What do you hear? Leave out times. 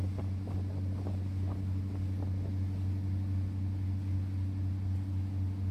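A tour boat's engine droning steadily at a low pitch, under wind on the microphone and rushing water.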